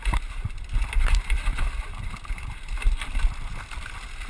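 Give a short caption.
Scott Scale RC 29 carbon hardtail mountain bike descending a dry dirt singletrack: tyres rolling over the trail with wind rumbling on the microphone, and repeated sharp clatters as the rigid-framed bike hits roots and rocks.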